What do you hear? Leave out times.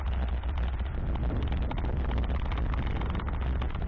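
Mountain bike rolling fast over a rough dirt track: a dense, steady clatter of rattles and knocks from the bike and its mounted camera, with heavy wind rumble on the microphone.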